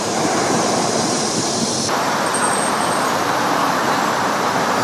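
Steady city traffic noise, a dense rumble and hiss of vehicles with no single standout event; the highest part of the hiss drops away abruptly about two seconds in.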